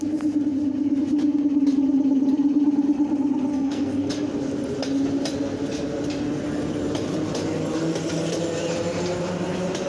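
Eight-car ER9M electric multiple unit moving along the platform. It has a steady electrical hum and a motor whine that slowly rises in pitch as it gathers speed, with scattered clicks of wheels over rail joints.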